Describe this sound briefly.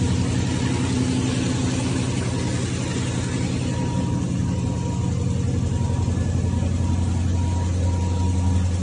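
RZJD-350J V-bottom paper bag machine running at production speed, about 648 bags a minute: a loud, steady machine hum with a fast, even mechanical beat and a faint steady whine above it.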